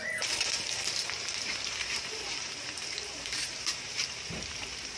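Sliced onions sizzling in hot oil in a kadai over a wood fire: a steady hiss that starts abruptly about half a second in, with scattered sharp clicks and crackles.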